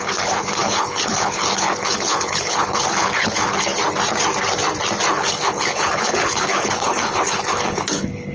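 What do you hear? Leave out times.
Flat spatula scraping the bottom of a metal pan while stirring thickening milk and sugar.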